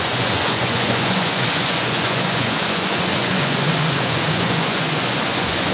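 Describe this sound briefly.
Shallow stream running steadily over rocks, with splashing and water pouring off as a wet woven sack is dunked and lifted out of the current.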